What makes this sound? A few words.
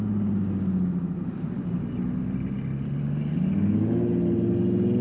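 car engine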